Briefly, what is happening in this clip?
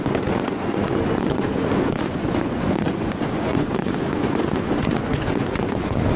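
Fireworks display: aerial shells bursting in a rapid, unbroken barrage of bangs and crackles, many blasts overlapping.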